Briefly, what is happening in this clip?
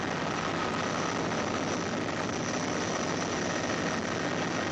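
Bell 206 JetRanger III helicopter heard from inside the cabin: the Allison 250 turboshaft's high, thin whine over steady rotor and engine noise, at low hover over the airfield.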